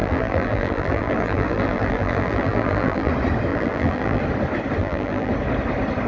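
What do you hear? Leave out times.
Passenger express train passing across a concrete viaduct: a steady, continuous rumble of the train rolling over the track.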